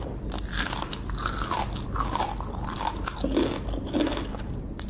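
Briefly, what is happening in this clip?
Close-up crunching and chewing of whole field crabs, the shells crackling between the teeth in quick irregular bites.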